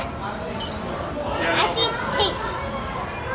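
Background chatter of visitors, children's voices among them, talking and calling out in a busy indoor public space.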